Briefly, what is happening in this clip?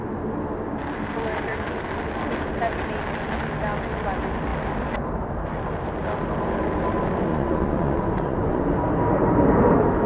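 A Boeing 747 freighter's four jet engines at go-around thrust as the aircraft climbs away overhead.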